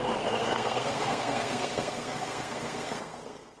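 Countertop blender running at high speed, puréeing roasted tomatillos, jalapeños, onion and garlic into a chunky salsa. The motor cuts off about three seconds in and winds down.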